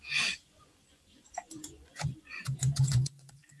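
Scattered clicks of a computer keyboard and mouse, about a dozen in quick succession in the middle, after a short breathy puff at the start.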